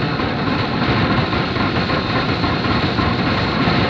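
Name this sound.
noise drone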